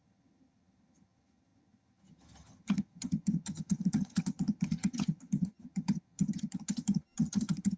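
Typing on a computer keyboard: a quick, uneven run of key clicks starting about two and a half seconds in and lasting about five seconds, with two brief pauses.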